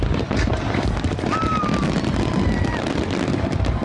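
Aerial fireworks display going off in a dense, continuous barrage of overlapping bangs and crackles, with a brief thin whistle about one and a half seconds in.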